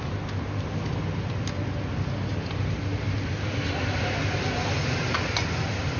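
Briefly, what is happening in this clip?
Steady low rumble of motor-vehicle noise that runs evenly without let-up.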